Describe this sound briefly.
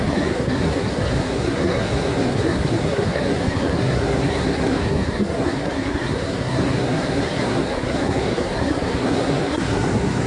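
Lasifashaj waterfall, a powerful river cascade, pouring over rock in a loud, steady rush of water.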